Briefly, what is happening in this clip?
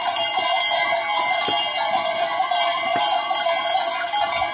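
Many sheep bells clanking and ringing together without a break as a flock of sheep walks along.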